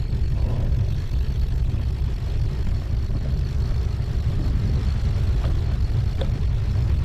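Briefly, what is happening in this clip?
Steady low rumble of wind buffeting the microphone while riding a bicycle.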